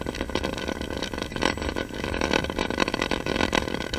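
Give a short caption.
Running noise of a moving passenger train heard from inside the carriage: a steady rumble and rush of wheels on rails with many small irregular clicks and knocks.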